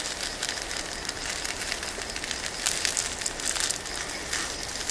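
Metal fork cutting down through a layered crepe cake: quiet, soft crackling and rustling with scattered small clicks, a little stronger about halfway through and near the end.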